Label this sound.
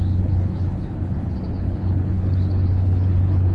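drone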